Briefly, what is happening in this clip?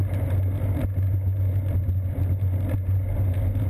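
Steady low rumble of ride vibration and wind picked up by a seat-post-mounted GoPro Hero 2 in its housing as the bicycle rolls along wet pavement.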